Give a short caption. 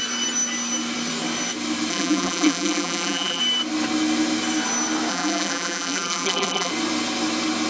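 Benchtop bandsaw running steadily as a small plywood piece is fed through the blade.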